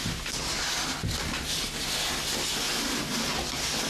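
Fabric rustling and rubbing as a sewn cloth dress is pulled up over a large doll's legs and hips, with a couple of light knocks.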